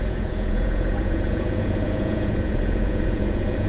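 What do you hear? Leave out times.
Mercedes-Benz Citaro Facelift city bus engine running, its pitch and load shifting several times as the bus pulls away and slows, with a few sharp knocks.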